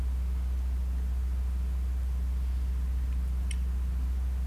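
A steady low hum with light hiss, and a single short click about three and a half seconds in.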